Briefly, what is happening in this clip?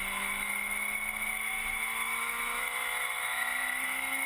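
Motorcycle engine at speed.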